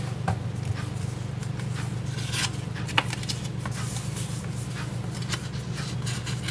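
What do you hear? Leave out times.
A square of origami paper being folded and creased by hand: faint rustling and scratching as fingers press and slide along the folds, with a few sharp clicks, over a steady low hum.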